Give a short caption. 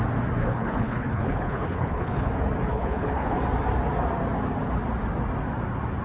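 City road traffic noise.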